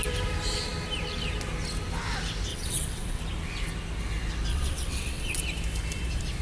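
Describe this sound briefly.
Outdoor morning birdsong over a steady low rumble: assorted birds chirping and calling.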